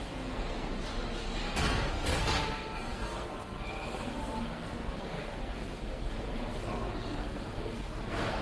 cologne, poll, rolshover str., baumarkt
mittags im baumarkt, das kassenpiepsen, werbebotschaften mittels kleinstmonitoren, hintergrundsmusiken, fachtalk und farbanrührung mit spezial maschine
soundmap nrw - social ambiences - sound in public spaces - in & outdoor nearfield recordings